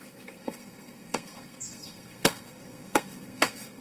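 A series of sharp clicks and taps, about six, from a photo frame with glass and backing being handled and pressed down on a cutting mat. The loudest comes about halfway through.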